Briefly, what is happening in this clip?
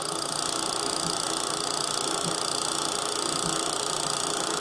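Electric motor of a motorized meat grinder running, driving the grinder through its drive belt and pulleys: a steady whine with faint clicks.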